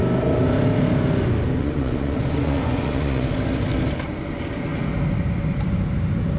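Aprilia Tuono V4 Factory's V4 engine running at a fairly steady pace, heard onboard with wind rush over it. The note eases briefly about four seconds in, then holds steady.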